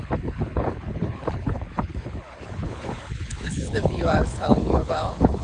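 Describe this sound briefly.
Wind gusting against a phone microphone.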